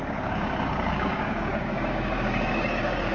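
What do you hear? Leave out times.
Diesel engine of a loaded Kenworth log truck running and slowly getting louder as the truck starts to roll.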